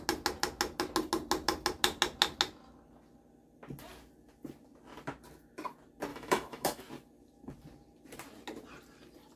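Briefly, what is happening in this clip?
A wooden spoon stirring wet ground beef and enchilada sauce in a skillet, with scattered taps and scrapes against the pan.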